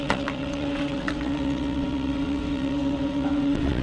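Rollback tow truck running: a steady whine over a constant low engine rumble, with a few sharp clicks and knocks from the straps being handled.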